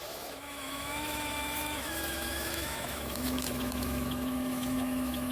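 Electric motors of a Huina 1593 RC excavator whining as the upper body slews round and the boom and arm move. A steady tone shifts pitch about two seconds in, then gives way to a louder, lower steady tone from about three seconds on, with a few sharp clicks around that change.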